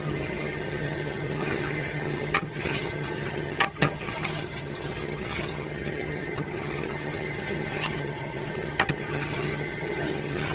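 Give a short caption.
Onions and masala frying in a large aluminium pot over a gas burner: a steady sizzle and burner hiss.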